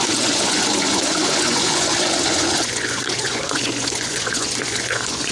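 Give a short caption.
Soy milk pouring and splashing into a stainless steel vat, a steady watery rush.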